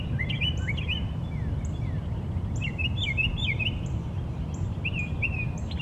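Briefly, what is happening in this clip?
Northern mockingbird singing a long, varied run of phrases, repeating each note several times before switching to a new one.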